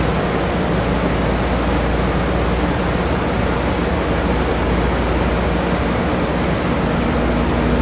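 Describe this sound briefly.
Moyno progressive cavity pump and its electric drive motor running while recirculating water: a steady hum over an even rushing noise.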